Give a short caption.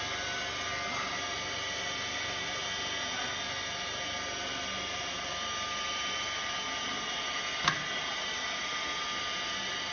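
Vacuum pump and Roots pump of a vacuum oil purifier running steadily, a hum with several steady tones, pulling vacuum to draw oil into the vacuum separator.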